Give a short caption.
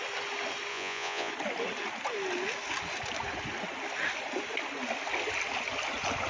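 River water flowing and splashing steadily.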